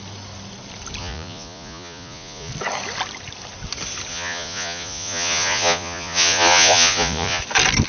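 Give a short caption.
Hooked carp splashing at the water's surface as it is played on a pole.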